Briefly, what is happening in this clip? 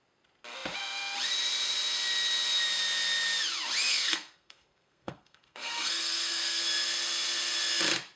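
18-volt cordless drill with a 2.5 mm hex driver bit running screws into an RC truck chassis at its lowest speed setting.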